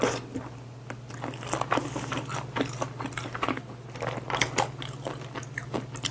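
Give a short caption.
Close-miked eating of glazed fried chicken: crisp crunches as the coating is bitten.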